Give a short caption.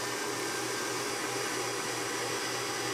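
Kenwood stand mixer running steadily, its motor whining as the whisk beats a white foamy mixture in the stainless steel bowl.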